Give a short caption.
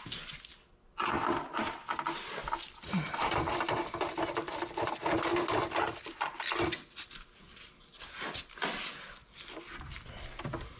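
Scattered clicks, taps and rattles of hand tools and small metal bolts and screws being handled while the chrome trim ring is unbolted from a motorcycle's front wheel, with rustling between the clicks.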